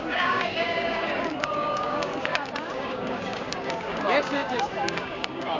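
Overlapping voices of a group of people, with sharp crackles and pops from a large burning wood bonfire scattered throughout.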